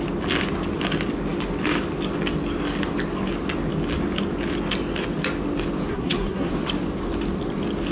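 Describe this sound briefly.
Close chewing of a crisp tostada topped with ceviche.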